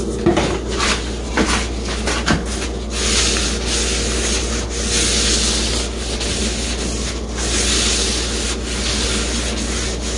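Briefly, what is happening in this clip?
A wet wipe rubbed back and forth along the underside of a wooden kitchen cabinet, a soft scrubbing that comes and goes in several swells, wiping the surface free of grease. Before it, a few clicks and rustles as the wipes packet is handled.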